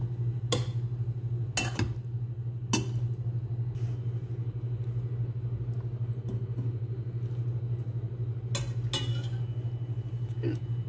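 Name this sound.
spoon and pot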